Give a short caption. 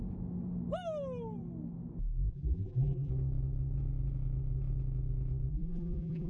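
Audi S3 8V's turbocharged 2.0-litre four-cylinder, with its exhaust resonators deleted, accelerating hard: the engine pitch climbs and drops back at each upshift, several times over.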